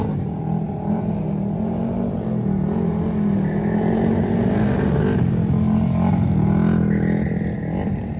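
A car engine running and revving, its pitch rising and falling in the middle.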